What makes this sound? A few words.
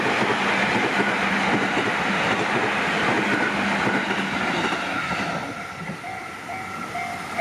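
level crossing bell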